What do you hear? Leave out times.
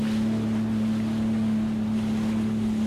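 Sea-Doo Fish Pro jet ski engine running steadily at trolling speed, with wind and water rushing past.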